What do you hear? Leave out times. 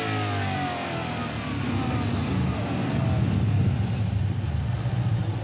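Twin-turbocharged 5.0-litre V8 of a 2015 Ford Mustang GT being revved.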